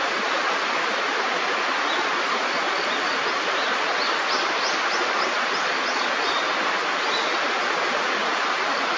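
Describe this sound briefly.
Steady rushing of flowing stream water, even and unchanging.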